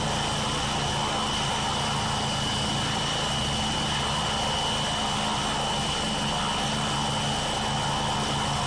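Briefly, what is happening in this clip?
MBB Bo 105 helicopter running on the ground with its twin Allison 250 turboshaft engines and four-blade main rotor turning: a steady low rotor beat under a high turbine whine.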